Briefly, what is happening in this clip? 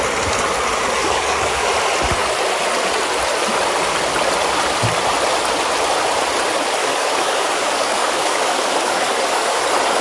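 Shallow river running over a gravel bed: a steady rush of flowing water.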